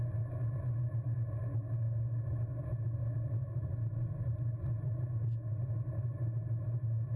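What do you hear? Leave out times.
Steady rush of wind and road noise on a camera carried on a road bike riding at speed, with a few faint clicks.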